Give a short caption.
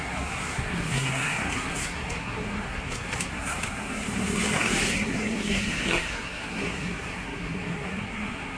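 Road traffic in a city street: cars and vans passing and idling at an intersection.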